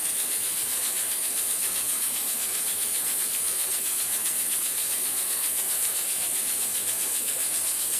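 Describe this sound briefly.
Seed-cleaning machinery in a processing plant running steadily, with seed pouring from its discharge spouts, heard as a continuous mechanical noise under a strong steady hiss.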